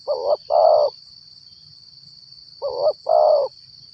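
Spotted dove cooing twice, each call a short note followed by a longer one, about two and a half seconds apart. A steady high insect drone runs underneath.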